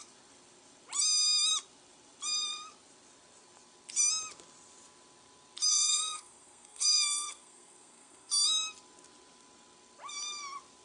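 Young kittens mewing: eight short, high-pitched cries, each held at a steady pitch, about every second and a half.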